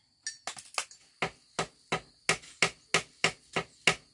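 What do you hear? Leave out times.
Hammer blows.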